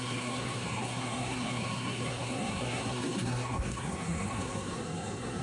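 Steady whir of an Ender-3 Pro 3D printer's cooling fans, with a low hum under it. A few short handling clicks come about three seconds in, and a thin high tone in the hum stops soon after.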